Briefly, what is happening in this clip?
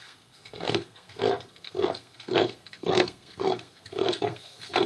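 Spiked pastry docker rolled back and forth over a sheet of puff pastry on a baking tray, pricking holes in it.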